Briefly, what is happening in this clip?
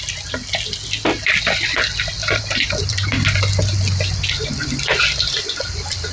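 Cabbage, carrot and egg batter frying in hot oil in a wok: irregular crackling and popping of the oil, a few sharp pops louder than the rest.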